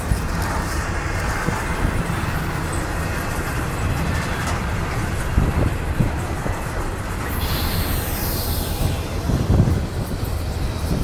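Double-stack container cars of a long freight train rolling past: a steady low rumble of steel wheels on the rails, with occasional thumps and a brief high hiss about seven and a half seconds in.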